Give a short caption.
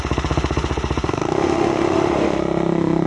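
Dirt bike engine running at low revs with an even chugging beat.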